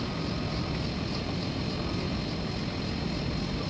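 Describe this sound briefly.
Milling machine spindle turning a boring bar that cuts metal inside a forklift steering axle housing bore: a steady mechanical running noise with faint steady tones.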